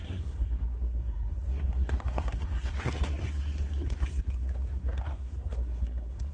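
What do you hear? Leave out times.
Wind buffeting the microphone in a heavy, steady rumble, over shallow creek water running and splashing around a wading angler.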